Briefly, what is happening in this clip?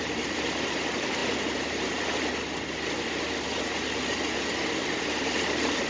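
Heavy rain drumming on a car's roof and windshield, heard from inside the cabin as a steady loud hiss, with the car's engine running underneath.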